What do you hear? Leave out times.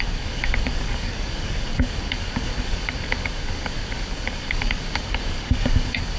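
Inside a moving van: a steady low rumble of engine and road, with scattered light clicks and rattles from the cabin.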